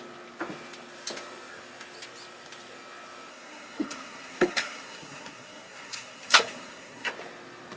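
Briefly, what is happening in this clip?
A handheld camcorder being carried: a few scattered knocks and clicks from handling over a steady low hum.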